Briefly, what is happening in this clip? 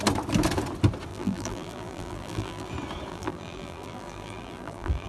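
A wet set net being hauled in by hand over the side of a small boat.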